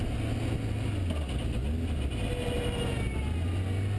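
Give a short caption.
Onboard sound of a Suzuki GSX750 motorcycle's four-cylinder engine under way.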